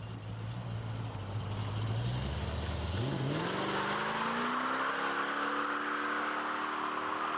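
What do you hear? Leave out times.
Muscle car V8 engines revving hard through burnouts, over the dense hiss and squeal of spinning tyres. Several short clips follow one another, each with the engine climbing in pitch as it revs, and the sound breaks off abruptly between them.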